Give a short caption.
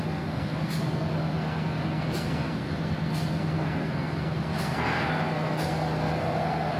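Plywood sanding machine running with a steady hum. A few short rushing surges of noise break in, about five in all, as sheets are worked through it.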